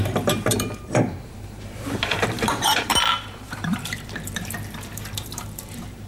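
Glass and a wine bottle knocking and clinking on a worktop, with wine poured into a glass about two to three seconds in, then a few lighter taps.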